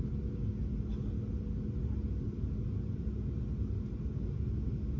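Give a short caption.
Steady cabin noise inside a Boeing 737-800 in flight: the CFM56-7B engines and airflow drone evenly, with a steady low hum over the rumble.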